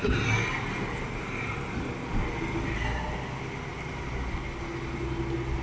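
A sedan's engine running at low speed while the car reverses slowly, a faint steady hum, with one short knock about a third of a second in.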